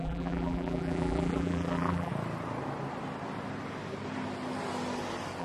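Road traffic going by, engines of passing vehicles rising and fading twice over a steady road noise.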